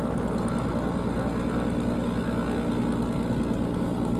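Piston engine and propeller of a V-tail Beechcraft Bonanza running steadily at low power while the aircraft taxis.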